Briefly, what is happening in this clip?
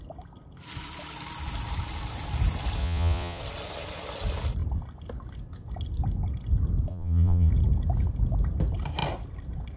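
Tap water running into a pot in a stainless-steel sink.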